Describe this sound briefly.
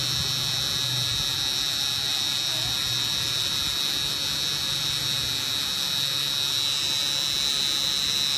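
Permanent-makeup tattoo pen running with a steady high-pitched electric whine as it works an eyebrow tattoo.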